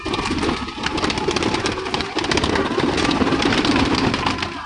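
A flock of domestic pigeons flapping their wings in a loft, a dense clatter of wingbeats as they scatter from a hand reaching in to catch one.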